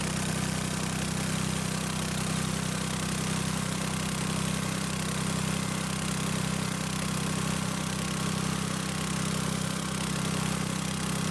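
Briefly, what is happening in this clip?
Small gasoline engine running steadily, driving a diaphragm roof pump that is under pressure.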